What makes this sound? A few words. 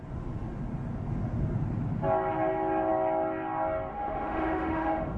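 train horn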